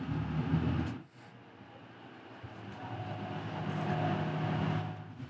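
Route bus running, heard from inside the passenger cabin. The sound drops off suddenly about a second in, then builds steadily with a low, even hum.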